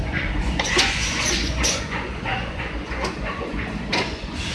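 Shoe-factory production machinery running: a steady low hum with clatter and several short hissing bursts, the loudest about a second in.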